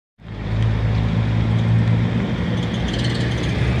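A vehicle engine running steadily nearby, a low hum over street noise, starting a moment in.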